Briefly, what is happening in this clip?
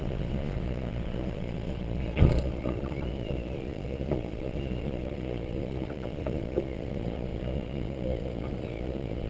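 Hallberg-Rassy 352 sailboat's inboard diesel engine running steadily while motoring slowly.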